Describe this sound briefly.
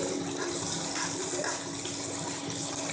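Oyster mushrooms, onion and capsicum sizzling steadily in a nonstick frying pan over a steady hum from the induction cooktop, with a few knocks of the spatula against the pan.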